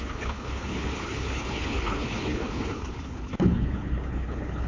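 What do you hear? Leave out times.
Diesel engine of heavy earthmoving machinery running steadily.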